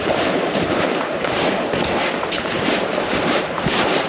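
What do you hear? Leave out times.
Footsteps of people walking over dry field stubble and grass: a continuous crunching and rustling of steps.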